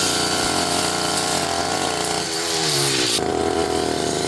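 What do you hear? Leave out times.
Two-stroke backpack brush cutter running at low throttle while its spinning metal blade cuts grass.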